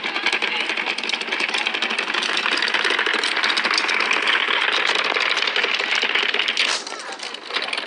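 Fireworks crackling: a dense, rapid run of small pops that stops abruptly about six and a half seconds in.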